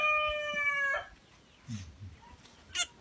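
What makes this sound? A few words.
rooster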